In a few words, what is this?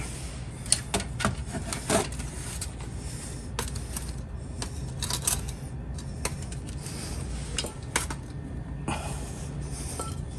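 aerosol spray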